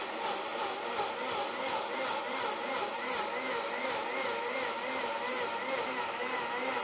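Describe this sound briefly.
Blendtec blender running its preset juice cycle, blending soaked cashews and water into cashew cream.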